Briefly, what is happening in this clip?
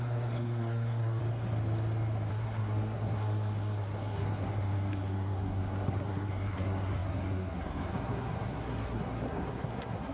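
Side-by-side ATV's engine running at a steady pace on a gravel trail: a constant low drone with tyre and gravel noise.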